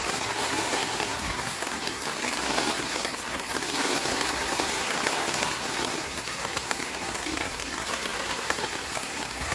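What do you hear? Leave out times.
Heavy rain falling on a lake's surface and the trees around it: a steady, dense patter of drops.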